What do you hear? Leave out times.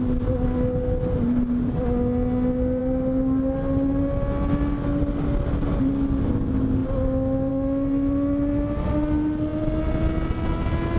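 Honda CB650R's inline-four engine accelerating hard on the highway.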